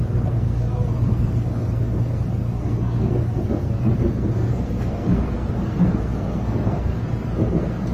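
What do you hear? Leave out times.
Subway electric multiple unit running between stations, heard from inside the passenger car.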